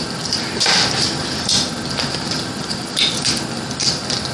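Cooked blue crab shell being cracked and picked apart by hand: scattered sharp cracks and clicks, the loudest about half a second in.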